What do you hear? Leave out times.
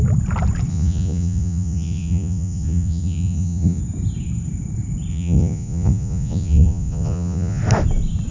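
Kayak paddling: the paddle blades dip and splash in the river with each stroke, over a steady low water-and-hull rush. A few sharp knocks stand out.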